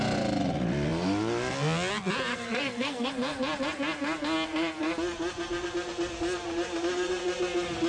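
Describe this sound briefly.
Yamaha Banshee's twin-cylinder two-stroke engine revving hard as the quad pulls away.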